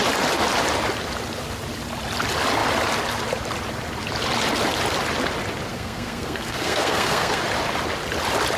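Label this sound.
ocean waves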